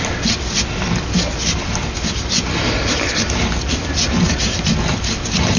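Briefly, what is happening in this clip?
Threading die in a knurled die holder turned by hand on the lathe, cutting a thread on small hex stock: faint, irregular scraping and rubbing with many small clicks.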